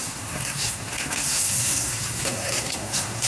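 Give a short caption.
A wood-fired ceramic kiln, opened at firing heat of about 1250 °C, crackling and ticking as its red-hot walls and burning embers meet the open air.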